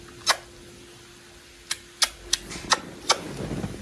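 Six short sharp clicks, most of them bunched between one and a half and three seconds in, over a faint steady hum that fades out partway through. From about the middle there is soft rustling of crib bedding as the baby shifts and crawls on the mattress.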